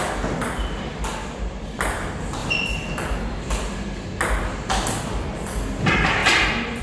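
Celluloid/plastic table tennis ball being hit by rubber-faced bats and bouncing on the table during a rally, a string of sharp pings and clicks about every half second.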